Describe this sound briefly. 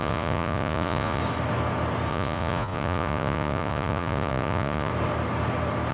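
A small engine running steadily at a constant speed.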